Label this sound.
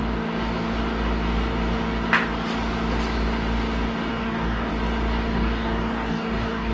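machine hum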